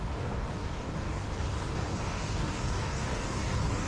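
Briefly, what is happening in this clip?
City street ambience: a steady low traffic rumble with a faint, steady high hum.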